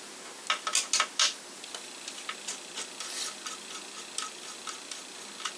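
Small screwdriver working a machine screw out of a plastic disk-drive case: a quick cluster of sharp clicks about half a second in, then faint, irregular ticks as the screw is turned.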